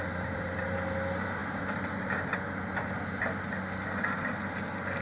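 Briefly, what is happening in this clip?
Komatsu PC200 hydraulic excavator's diesel engine running steadily, with a thin whine that comes and goes.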